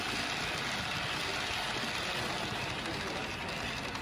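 Model diesel multiple unit train running along the layout's track close by: a steady running noise from its motor and wheels on the rails.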